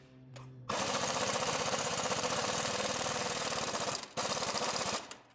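Cordless impact wrench hammering a shock-mount nut tight. It starts about a second in as a rapid, loud rattle, breaks off briefly, hammers again, then stops shortly before the end.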